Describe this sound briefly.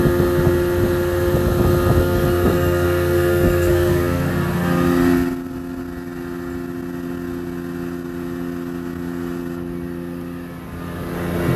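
Mercury 50 outboard motor pushing the boat at speed, running steadily.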